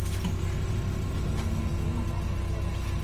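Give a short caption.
MAZ 203 city bus heard on board, its diesel engine rumbling with a steady whine from the ZF automatic gearbox.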